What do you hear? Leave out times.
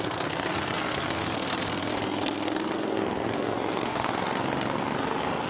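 A procession of motorcycles, mostly Harley-Davidson V-twin cruisers, riding past one after another.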